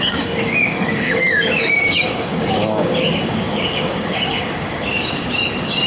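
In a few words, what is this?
songbirds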